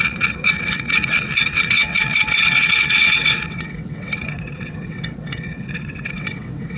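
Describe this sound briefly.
Handmade glass spinning top chattering on a ceramic plate as it slows and wobbles: two spells of rapid glassy clinking and rattling with a ringing tone.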